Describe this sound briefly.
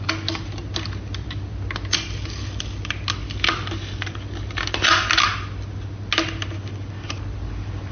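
Hands handling plastic and silicone toys: irregular clicks and taps.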